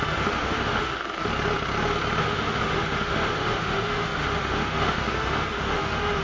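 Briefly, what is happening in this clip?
Mitsubishi Pajero 4M40 four-cylinder diesel engine idling just after a start.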